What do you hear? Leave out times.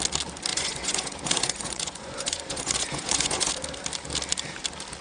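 Mountain bike being ridden along a dry woodland trail, recorded from a camera the rider carries. Tyres give a constant noisy rush on the dirt, with dense crackling and rattling as the bike runs over bumps and debris.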